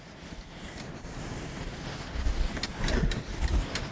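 Rubbing and rustling noise on the microphone from a lecturer moving and working at the board. It grows louder, with heavy low bumps from about two seconds in and a few sharp clicks near the end.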